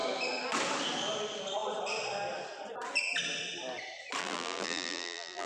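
Badminton rally: rackets smacking the shuttlecock about a second, three and a half and nearly four and a half seconds in, with shoes squeaking on the court floor. Voices run underneath.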